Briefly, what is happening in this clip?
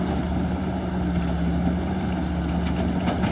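Heavy construction machine's diesel engine running steadily with a deep drone, its low pitch shifting as the load changes.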